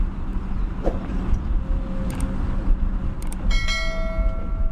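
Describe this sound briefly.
Heavy earthmoving machinery working: a crawler excavator and articulated dump trucks with their diesel engines running in a deep, steady rumble.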